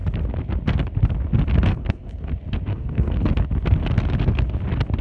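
Wind buffeting the microphone in irregular gusts over the steady rush of a flooded, high-water river.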